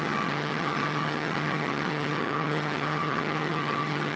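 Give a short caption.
Wirtgen W2200 cold milling machine running as it mills an asphalt road surface: a loud, steady mechanical din over a constant low engine hum.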